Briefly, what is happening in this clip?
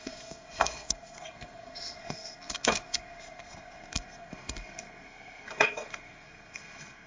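Kitchen handling sounds: irregular clinks and knocks of utensils and dishes being picked up and set down.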